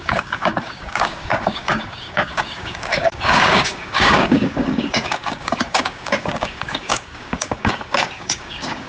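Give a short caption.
Hammer and steel bar knocking on an old wooden cable-reel disc, many short sharp strikes with some scraping as boards and nails are pried loose.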